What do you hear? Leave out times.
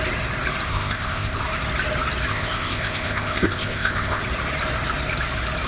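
Water running steadily through a two-current choice flume, an even trickling flow, with a faint steady hum underneath.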